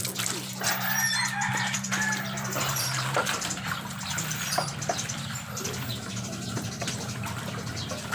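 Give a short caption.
A rooster crowing, over the splashing and sloshing of clothes being scrubbed and lifted by hand in a basin of soapy water, with a steady low hum underneath.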